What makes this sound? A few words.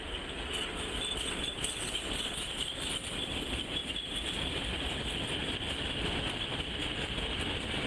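freight train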